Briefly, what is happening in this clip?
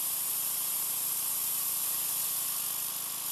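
Troy-Bilt 2200 psi pressure washer spraying concrete through an oscillating tip: a steady, loud hiss of the water jet, with the washer's motor running underneath as a steady tone. The spray dips briefly a few times.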